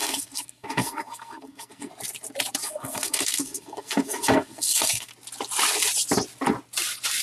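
Plastic shrink wrap being torn and peeled off a cardboard box, crinkling and rustling in irregular bursts, with a single knock a little past halfway.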